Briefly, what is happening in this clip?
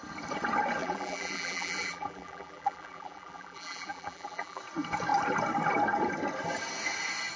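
Underwater sound of a scuba diver breathing through a regulator.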